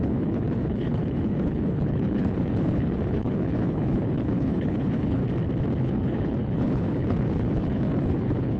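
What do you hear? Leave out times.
Steady wind buffeting the microphone, mixed with road rumble, from a camera on a small open vehicle riding along a street.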